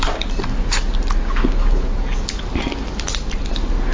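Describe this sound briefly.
Cooked crab shell cracking and crunching as the legs are pulled apart and bitten, with close-up chewing, in a run of sharp, irregular clicks and cracks.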